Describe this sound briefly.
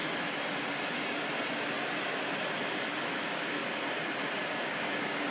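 Rubber hose extrusion line running.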